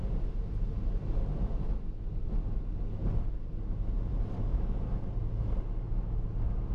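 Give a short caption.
Steady in-cabin noise of a car driving on a rain-soaked highway: tyre spray and hiss on wet pavement with a low engine and road rumble.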